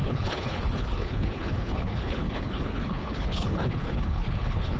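Wind buffeting the microphone, a steady low rumble, with a few faint clicks.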